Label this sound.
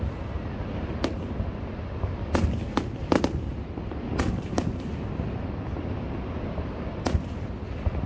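fireworks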